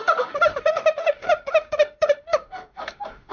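A man laughing hard in quick, rhythmic bursts, about five a second, tapering off toward the end.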